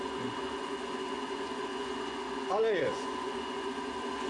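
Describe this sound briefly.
Diamond-wheel grinder motor running steadily.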